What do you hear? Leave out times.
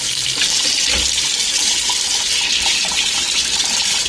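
Tap water running hard into a stainless steel sink while hands work under the stream.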